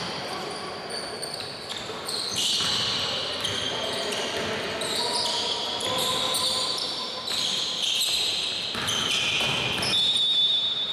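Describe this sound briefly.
Basketball game sounds in a gym: a basketball bouncing on the hardwood court, sneakers squeaking in short high chirps, and players calling out, all echoing in the hall.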